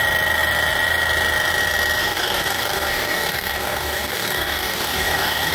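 The 120cc paramotor engine and propeller of a powered paraglider trike running steadily during a taxi test, with a steady high whine. It grows slightly fainter as the trike rolls away.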